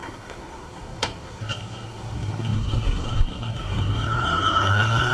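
Refrigeration vacuum pump being started: a click, then its motor running up, rising in pitch and growing louder into a steady whine as it begins evacuating the new refrigerant lines.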